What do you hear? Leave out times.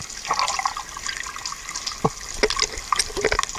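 Underwater sound picked up by a camera in a waterproof housing: a steady hiss with scattered clicks, pops and bubbling.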